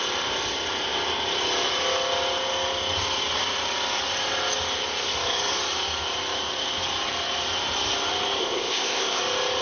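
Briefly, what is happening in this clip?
Rotary barrel grinder (cask skiving machine) rasping the inside wall of a wooden cask: continuous rough scraping of wood over a machine hum, with a steady high whine throughout.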